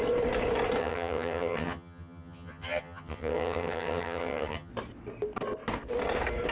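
Electric hand mixer beating cake batter as wet and dry ingredients are added in turn. It runs in three bursts of about two seconds each, with short pauses between.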